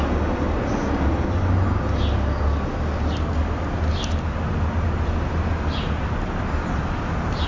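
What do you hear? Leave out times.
Background ambience.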